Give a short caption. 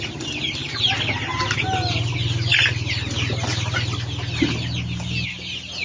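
A flock of chickens clucking, many short overlapping calls at once.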